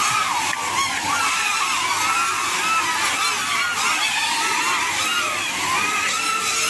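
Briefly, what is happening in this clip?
Several caged drone-soccer ball drones flying at once, a dense whine of many propellers with pitches rising and falling quickly as their motors speed up and slow down.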